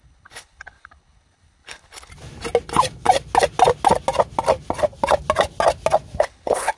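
A spoon scraping stew and dumplings out of a metal Trangia saucepan into a bowl: a quick run of rasping scrapes against the pan, about three or four a second, starting a couple of seconds in.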